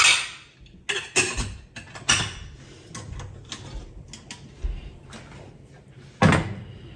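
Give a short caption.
Scattered sharp clicks and knocks of objects being handled and set down, with quiet gaps between.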